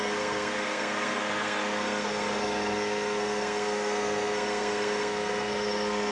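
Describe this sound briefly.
Small single-engine propeller plane's engine and two-blade propeller in level cruise, an unchanging drone of steady tones over a hiss, heard from the cockpit.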